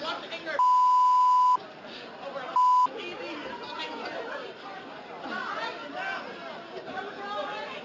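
A crowd of shoppers shouting and chattering during a scuffle, cut twice by a loud, steady censor bleep: about a second long, then a short one, covering swearing.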